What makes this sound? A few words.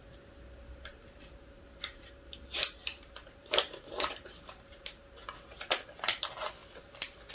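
swab wrapper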